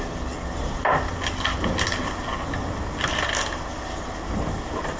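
Tools and small parts being handled on a wooden table: one sharp knock about half a second in, then a few lighter clicks and a brief rustle.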